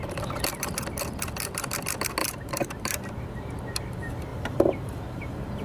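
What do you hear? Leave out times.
Hand screwdriver driving screws into a pine strip.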